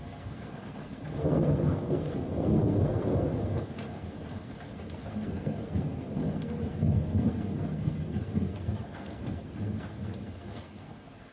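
Steady rain drumming on a metal roof, with a low rolling thunder rumble that swells about one and a half seconds in, rolls on in a second wave a few seconds later, then dies away, leaving the rain alone near the end.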